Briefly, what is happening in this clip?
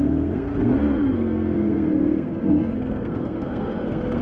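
Off-road vehicle engine running on a trail.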